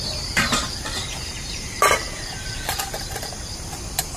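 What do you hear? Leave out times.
Countryside ambience: a steady high shrill of insects.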